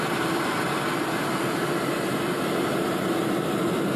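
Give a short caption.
Steady jet cabin noise of a KLM Boeing 747 on approach, heard from inside the passenger cabin: the wing-mounted GE turbofan engines running with a thin steady whine over the rush of air.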